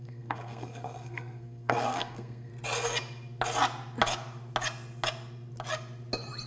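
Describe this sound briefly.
Chef's knife scraping chopped cilantro off a plastic cutting board into a glass bowl.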